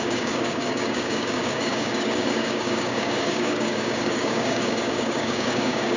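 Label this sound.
metal lathe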